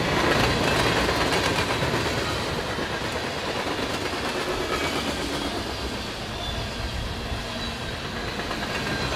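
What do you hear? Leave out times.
Freight cars of a manifest train rolling past: a steady rumble of steel wheels with clickety-clack over the rail joints, swelling and easing as boxcars and covered hoppers go by.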